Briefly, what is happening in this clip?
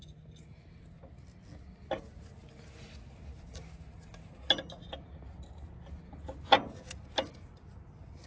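A new rubber cup seal being worked by hand onto the steel drive shaft of a diesel injection pump: soft rubbing and handling noise with a few scattered sharp clicks.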